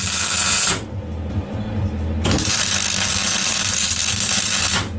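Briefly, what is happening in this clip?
Electric arc welding on steel.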